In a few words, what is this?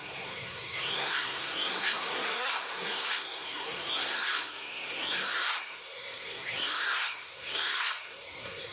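electric planer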